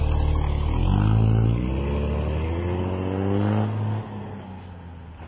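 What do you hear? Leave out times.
Diesel bus engine pulling away, starting with a hiss.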